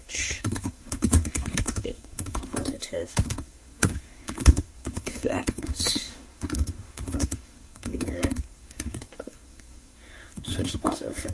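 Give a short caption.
Typing on a computer keyboard: irregular runs of quick keystrokes with short pauses between words.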